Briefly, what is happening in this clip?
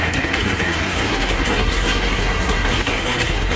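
Local bus heard from inside the driver's cab while driving.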